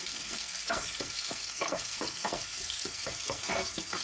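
Veal steak sizzling as it fries in oil in a pan, with a wooden spoon stirring and knocking in the steel pot beside it, giving a rapid, irregular run of clicks and knocks over the steady sizzle.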